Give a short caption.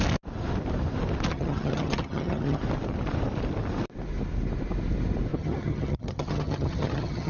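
Wind rushing over a phone microphone at the window of a moving bus, over the bus's road and engine noise.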